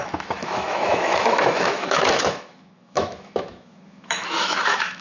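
Clear plastic packaging rustling and crinkling as two acrylic sprayer bottles are taken out of their box, with scattered light clicks. The rustling stops for over a second in the middle, broken by two short clicks, then starts again.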